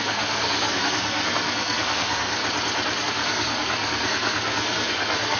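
Honda CB500 Four K1's air-cooled inline-four engine idling steadily on its first start-up.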